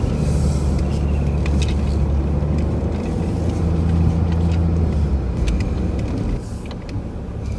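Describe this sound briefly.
Four-wheel-drive engine running at low speed while crawling along a soft sand track, heard from inside the cabin.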